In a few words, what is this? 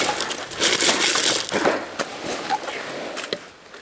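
footsteps on gravel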